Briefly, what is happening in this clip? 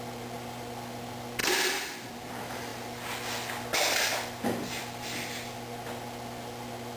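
Three sharp cracks from a Crosman Phantom .177 break-barrel air rifle shooting a group of pellets at a paper target.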